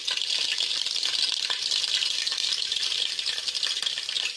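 Curry leaves and whole spices frying in hot oil in a clay pot: a faint, steady crackling sizzle, with a few light clicks of a metal spoon stirring.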